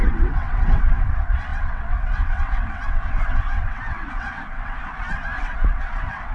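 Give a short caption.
Snow geese calling: a dense, steady chorus of many overlapping honks from a large flock.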